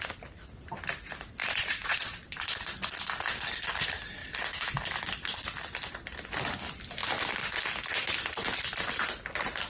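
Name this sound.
booster pack wrapper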